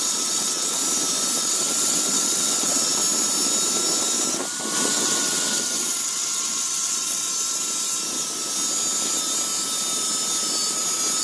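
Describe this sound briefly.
Angle grinder starting up and running with a steady high whine, its abrasive disc grinding into a steel spade drill bit held in a vise. Several stretches of louder, harsher grinding come where the disc bites harder into the metal.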